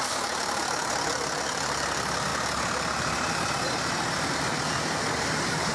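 Tour coach's diesel engine running steadily as the bus moves off slowly at low speed.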